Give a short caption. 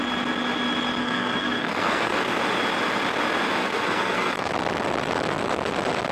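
CH-53 helicopter's turbine engines and rotors heard from inside the cabin.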